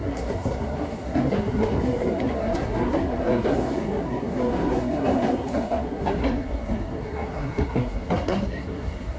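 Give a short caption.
JR Kobe Line train running, heard from inside the passenger car: a steady rumble with irregular clicks from the wheels on the track.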